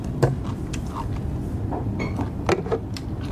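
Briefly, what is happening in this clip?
A person chewing food, with scattered light clicks of chopsticks against a plate and bowl, over a steady low hum.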